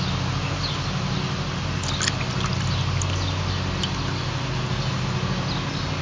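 Small splashes and drips of water as roasted jalapeños are dipped and peeled in a bowl of cold water, with a few faint clicks about two seconds in, over a steady low hum.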